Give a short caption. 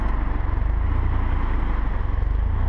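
Exhaust of a Skoda Octavia 1.8T turbo four-cylinder through a straight-through SAAB 9000 2.3t muffler, heard at the tailpipe.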